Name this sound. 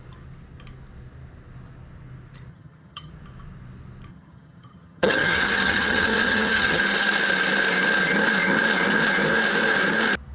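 blender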